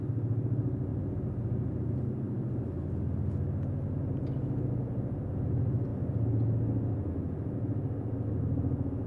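Military helicopter flying low overhead: a steady, loud low rumble of rotors and engine.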